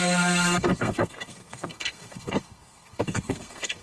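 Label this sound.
sander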